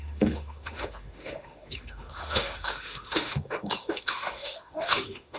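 Eating by hand: chewing, lip smacks and fingers mixing rice with chicken curry on plates, heard as irregular short wet clicks.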